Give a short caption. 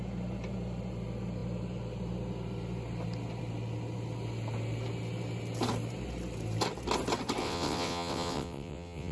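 An engine idling steadily, a low even hum that holds one pitch.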